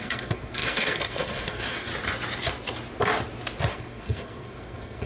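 Paper bills and cash envelopes being handled in a binder: rustling and light taps, loudest about a second in and again just after three seconds, then settling down near the end.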